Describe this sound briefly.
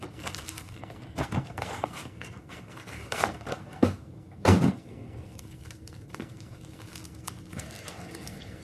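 Hands tearing open a Panini Select UFC trading-card hobby box and handling its foil-wrapped packs.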